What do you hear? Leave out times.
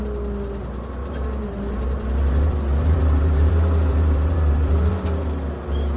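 1982 Hyster H150F forklift engine revving up and down while working the hydraulics to tilt a heavy stone on the forks, a test of freshly rebuilt tilt cylinders.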